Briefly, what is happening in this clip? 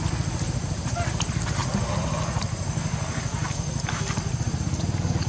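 Outdoor background noise: a steady low rumble with a thin, steady high-pitched whine above it and scattered faint clicks.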